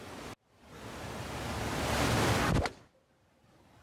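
Golf six iron striking the ball off turf: one sharp crack nearly three seconds in, with a smaller click just after, struck a little thin by the golfer's own account. Before it a hiss rises steadily.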